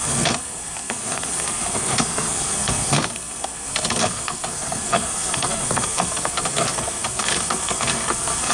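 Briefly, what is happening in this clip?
Small hand ratchet clicking in quick runs as the door mirror's mounting nuts are backed off, over a steady high hiss.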